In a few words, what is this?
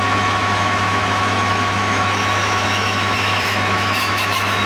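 lathe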